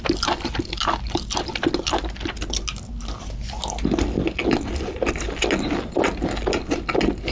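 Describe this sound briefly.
Close-miked crunching and chewing of crispy cheese-seasoned fried chicken: irregular crackly bites and wet chewing.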